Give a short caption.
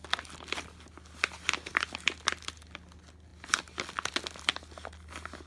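Clear plastic zip bag crinkling in quick, irregular crackles as it is handled, over a faint steady low hum.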